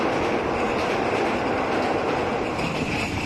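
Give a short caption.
Steady running noise of a passenger train coach in motion.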